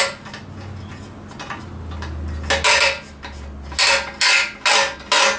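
Handle of a toaster-oven baking tray being screwed onto the tray: a run of short, really loud rasping bursts, one at the start and then coming every half second or so through the second half.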